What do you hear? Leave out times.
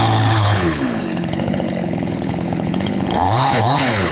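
Chinese-made two-stroke chainsaw idling steadily.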